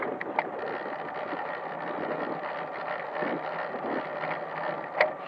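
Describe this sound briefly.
Road bicycle rolling along pavement, picked up by a camera mounted on the bike: steady tyre and drivetrain noise with some wind, and a few sharp clicks late on.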